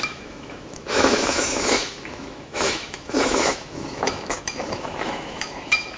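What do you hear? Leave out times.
Close-miked eating of Chapagetti black-bean instant noodles: slurping noodles off chopsticks and wet chewing, in many short irregular bursts.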